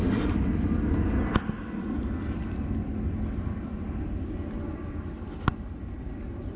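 Steady low rumble of wind buffeting the microphone, with three sharp clicks from handling the baitcasting rod and reel while retrieving a lure.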